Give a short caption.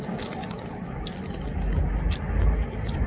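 Steady low rumble of street traffic, with scattered faint clicks and scrapes.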